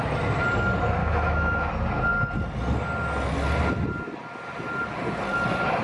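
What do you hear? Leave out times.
Volvo motor grader's diesel engine running under load as the machine drives, its revs rising and falling with a high whine that climbs and drops with them.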